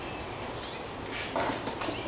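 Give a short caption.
A few light knocks of gear being handled.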